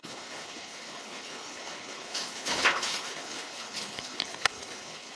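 Handheld phone camera being handled: a brief loud rustle about halfway through, then a few sharp clicks, over steady room hiss.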